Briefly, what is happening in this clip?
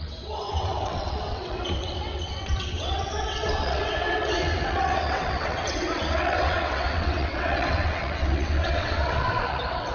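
A basketball bouncing on a hardwood gym floor during play, over indistinct voices of players and spectators, all echoing in a large gym.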